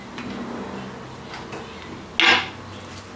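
A metal fork set down on a wooden serving board: one sharp clink a little past halfway that rings briefly.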